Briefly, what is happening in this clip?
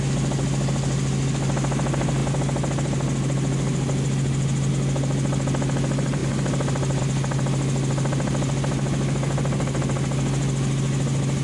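Robinson R44 Raven I helicopter in cruise flight, heard from inside the cabin: the loud, steady drone of its six-cylinder piston engine, rotors and transmission. One low hum dominates, with a few higher tones over a steady rush, and the pitch holds constant.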